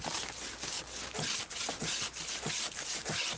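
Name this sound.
scraping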